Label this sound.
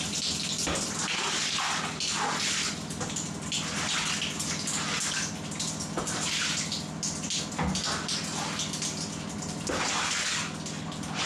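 water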